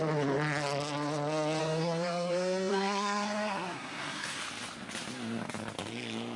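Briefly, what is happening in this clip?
Rally cars, among them Mitsubishi Lancer Evolutions, driven hard past one after another on a tarmac stage.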